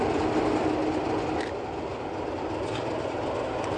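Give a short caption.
Class 33 'Crompton' diesel locomotive running, its Sulzer eight-cylinder two-stroke engine giving a loud, steady sound as the loco moves along the track.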